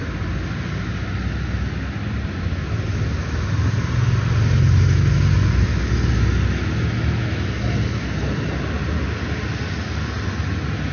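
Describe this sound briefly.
City street traffic, with vehicles driving past in a steady low rumble.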